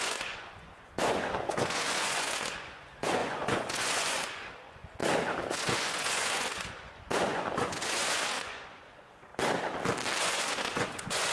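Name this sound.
fireworks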